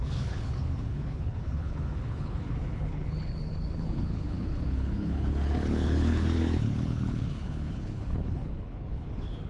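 City street traffic noise: a steady low rumble of motor vehicles, with one vehicle's engine swelling louder about four and a half seconds in and dropping away sharply about two seconds later.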